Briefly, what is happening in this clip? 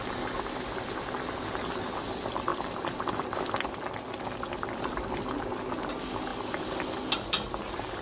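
A pot of liquid boiling steadily on the stove.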